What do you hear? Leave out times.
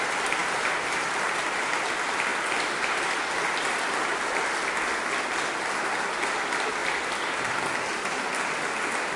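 Audience applauding steadily after a chamber performance.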